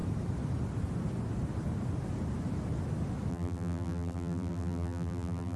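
Steady sleep-aid white noise, weighted toward the low end so it sounds like a deep, even rush with no changes.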